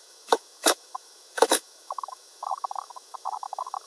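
Computer mouse clicks: three sharp clicks in the first two seconds, the last a quick pair, followed by faint irregular crackling.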